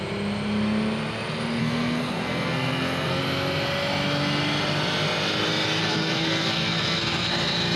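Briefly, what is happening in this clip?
Audi RS4 B9's 2.9-litre twin-turbo V6, in stock tune with its gasoline particulate filter, on a full-throttle chassis-dyno power run.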